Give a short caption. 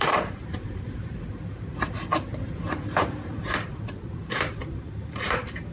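Kitchen knife cutting through a firm, not-too-ripe mango onto a plastic cutting board.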